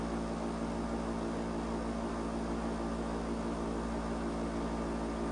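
Steady low electrical hum with an even hiss: the background noise of the recording, with no other sound.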